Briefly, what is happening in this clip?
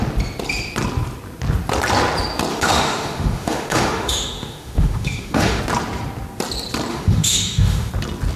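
Squash rally: the ball cracks off rackets and walls in sharp irregular hits, and players' shoes squeak briefly on the court floor.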